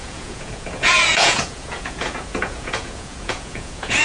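Small battery-powered pen-style electric screwdriver running in two short bursts, one about a second in and one near the end, driving small screws into an aileron control horn. A sharp click comes at the peak of the first burst, and faint ticks fall between the bursts.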